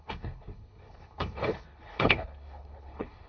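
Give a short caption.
Scattered light metal clicks and clacks: a socket on a cordless impact driver being worked onto a seat belt anchor bolt by hand, with the belt's metal anchor hardware knocking.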